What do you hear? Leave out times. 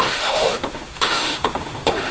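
Metal spatula scraping and clinking against an aluminium wok as spice paste is stirred, with the paste sizzling in the oil.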